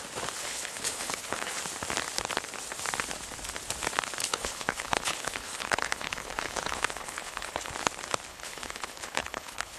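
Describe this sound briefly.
Steady rain, with many close drop hits ticking through it.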